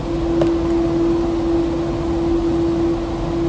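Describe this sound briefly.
A steady mechanical hum at one constant pitch over an even hiss.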